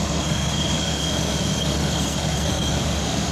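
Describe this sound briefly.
Truck-mounted water-well drilling rig running steadily: its engine and air compressor rumble under a loud, even rush of compressed air blowing water and spray up out of the borehole around the drill string, with a steady high whine.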